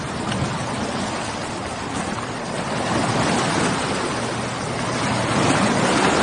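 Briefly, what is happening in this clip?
Sea surf.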